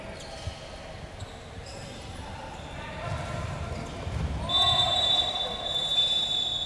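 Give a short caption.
Floorball game play in an echoing sports hall: the plastic ball clacking off sticks and the rink boards in scattered knocks, with players shouting.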